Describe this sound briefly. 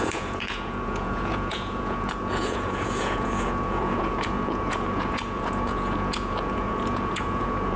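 Prawn shell being peeled by hand: scattered sharp cracks and clicks as the shell breaks away, over a steady background hum.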